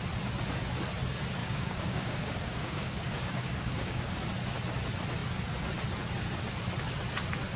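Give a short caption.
Steady high-pitched drone of insects, unbroken throughout, with a few faint clicks scattered through it.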